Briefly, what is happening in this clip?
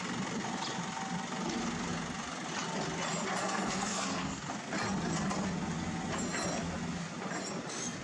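Diesel engines of an Isuzu Elf dump truck and a Cat 320D hydraulic excavator running steadily.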